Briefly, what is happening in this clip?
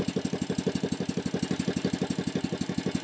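Small single-cylinder OHV petrol engine running.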